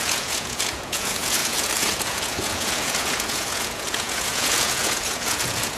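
Crumpled packing paper rustling and crinkling as it is pulled off a wrapped item and out of a cardboard box, a continuous crackle that comes in louder spells.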